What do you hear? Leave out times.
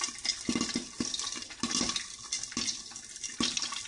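Popcorn popping in hot oil in a lidded wok.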